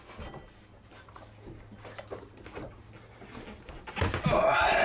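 An automotive-type alternator being pulled free of a marine diesel engine's mounting bracket by hand. Faint small knocks and clicks of handling, then about four seconds in a loud scraping, rustling clatter lasting about a second, with a sharp click at its start, as the alternator comes out.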